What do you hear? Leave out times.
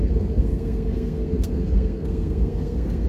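Cabin rumble of an Airbus A320neo rolling out along a snow-covered runway after touchdown.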